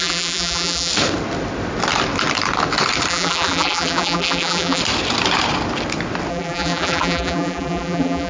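A metal spoon scoops silver tart weights (baking beans) out of a baked tart shell: a clattering rattle about a second long near the start. Then parchment paper crinkles, with the weights clicking against each other for several seconds as the liner is lifted out with them. A faint crinkle follows.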